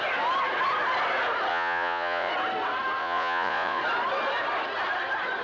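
Studio audience laughing steadily, many voices overlapping without a break.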